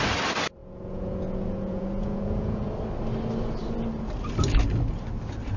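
A brief burst of TV static as a transition, then a car's engine running steadily under road noise, recorded from inside by a dashcam. A sudden loud thump comes about three-quarters of the way through.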